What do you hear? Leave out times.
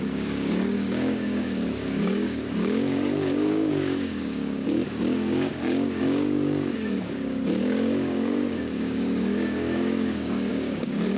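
ATV engine revved hard and backed off over and over during off-road riding.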